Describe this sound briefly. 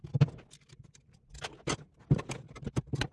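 Aluminium 2020 extrusions of a 3D-printer frame being handled and fitted together by hand: irregular metallic clicks, clinks and knocks in clusters, with short pauses between.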